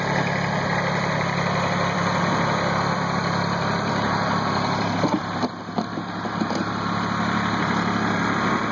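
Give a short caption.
Kubota B1700 compact tractor's three-cylinder diesel engine running steadily as the tractor works snow with its loader and rear blade.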